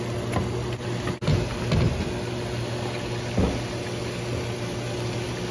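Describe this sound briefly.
Raw beef chunks dropped into a pot of simmering curry sauce: a few soft thuds and wet plops.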